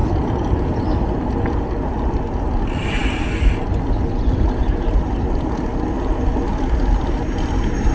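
Low rumble of wind on the microphone with faint street noise from a moving bicycle, and a brief hiss about two and a half seconds in.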